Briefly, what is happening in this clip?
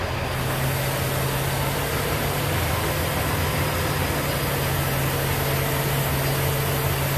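Diesel semi truck engine running at low speed, heard from inside the cab, with road and cab noise; the engine note steps up and down a few times as the truck moves.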